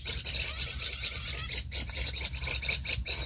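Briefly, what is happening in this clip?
Bird-call lure recording played from a phone.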